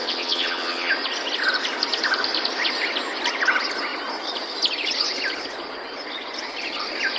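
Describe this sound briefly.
Outdoor bird chorus: many small birds chirping in quick, short calls over a steady hiss.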